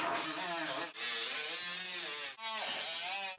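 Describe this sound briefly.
Abrasive cutoff wheel cutting through rusted sheet-metal floor in several short passes. Its whine wavers and dips in pitch as the wheel bites into the metal and eases off.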